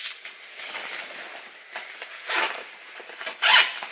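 Rustling and handling of a black leather handbag as it is opened and searched by hand, with a few short scraping sounds, the loudest near the end.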